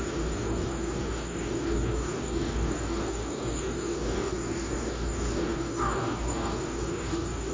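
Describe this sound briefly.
Outdoor ambience: a steady high-pitched drone of crickets or other insects over a constant low hum and rumble, with a few short, downward-sliding bird calls at intervals.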